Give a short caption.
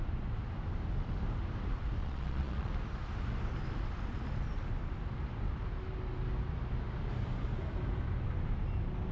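Car driving on wet roads in the rain: a steady hiss of tyres on wet tarmac over a low rumble of road and engine noise, the hiss swelling a few times.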